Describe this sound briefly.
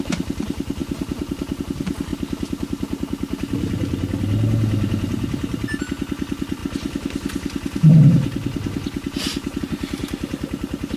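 Vehicle engine idling steadily with an even, fine pulse.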